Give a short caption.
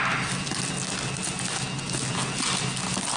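Plastic shrink wrap being torn off a small cardboard product box.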